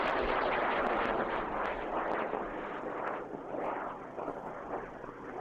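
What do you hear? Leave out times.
High-power rocket motor launching.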